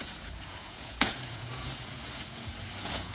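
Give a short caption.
Sugarcane stalks being chopped at the base, with sharp irregular cracks and knocks, among dry sugarcane leaves that rustle and crackle throughout.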